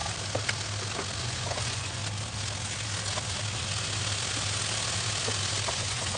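Snow peas, carrot and mushroom sizzling in a nonstick wok on a gas burner, with a few light taps of a spatula, over a steady low hum.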